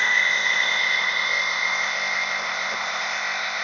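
Small cooling fan of a 60 V 20 A step-down DC-DC converter running steadily under a load of about 5 A: an even whir with a high whine that rises slightly in pitch.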